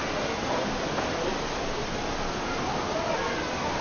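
Steady rushing noise like running water, with indistinct visitors' voices murmuring over it.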